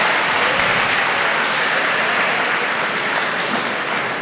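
Audience applauding, a dense steady clapping that begins to die down near the end.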